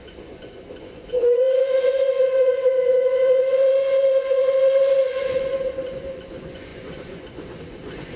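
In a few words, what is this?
steam locomotive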